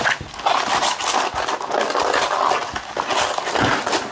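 Diamond painting canvas being handled and rolled backwards to flatten it: irregular rustling and crinkling, with a couple of sharper taps about two seconds in and near the end.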